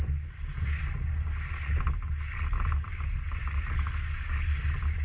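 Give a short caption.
Jeep Wrangler JKU Rubicon's engine running with a steady low drone as it crawls along a dirt trail. Irregular bursts of hiss and crackle from the tyres on dirt and leaves and wind on the microphone sit over it.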